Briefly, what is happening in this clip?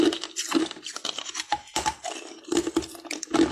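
Ice being bitten and crunched between the teeth.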